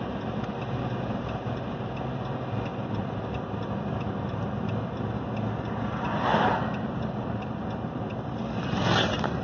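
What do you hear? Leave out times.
Steady vehicle engine drone and road noise heard from inside a car crawling behind a farm tractor towing a baler.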